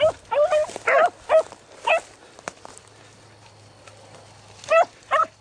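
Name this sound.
beagle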